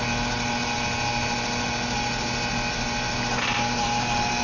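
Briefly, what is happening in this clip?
Model chairlift's small electric drive running steadily with a whirring hum as the chairs travel along the cable.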